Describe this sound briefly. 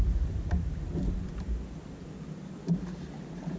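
Wind buffeting the microphone of a camera mounted on a sit-on-top kayak at sea.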